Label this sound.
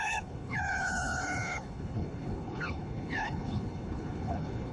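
animal call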